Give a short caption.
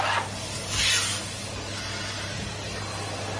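Henry cylinder vacuum cleaner running while its metal wand is worked over carpeted stair treads, with a steady motor hum. Quick back-and-forth scrubbing strokes come first.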